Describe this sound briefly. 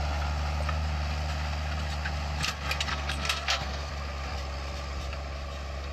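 John Deere 7810's 8.1-litre six-cylinder diesel running steadily under load, pulling a five-furrow plough through the soil, a deep steady drone.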